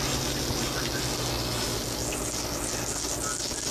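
Steady faint hiss from a nine-tip HHO (oxyhydrogen) multi-burner running at about 90 watts under a stainless steel plate of water, over a low steady hum.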